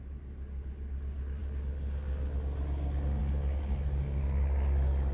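A 2011 Suzuki SX4's 2.0-litre engine idling with the A/C compressor engaged and the blower running, a steady low drone that grows louder toward the end. The compressor is running with a resistor standing in for the failed evaporator temperature sensor.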